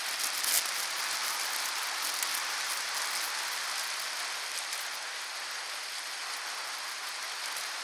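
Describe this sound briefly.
Steady hiss of wind and road noise picked up by a bicycle-mounted camera while riding, dotted with faint small clicks and rattles.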